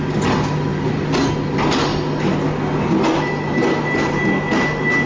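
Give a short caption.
Train running on the rails: a steady low rumble with irregular clicks and knocks from the wheels and car.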